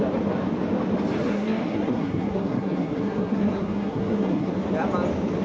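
Escalator running: a steady mechanical rumble and rattle of the moving steps and handrail drive, heard from on board. Faint voices come in about four and a half seconds in.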